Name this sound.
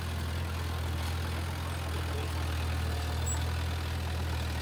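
bulldozer engine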